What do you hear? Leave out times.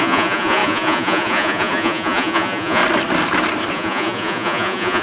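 Industrial electric meat grinder running with a steady motor hum while it grinds whole chicken, bones and all.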